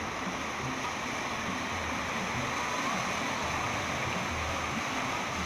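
Steady rushing of surf and choppy water, with an uneven low rumble underneath.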